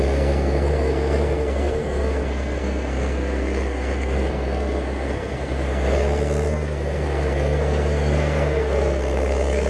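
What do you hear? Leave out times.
David Brown 1694 tractor's turbocharged four-cylinder diesel engine running steadily while driving, its note wavering slightly up and down with the throttle.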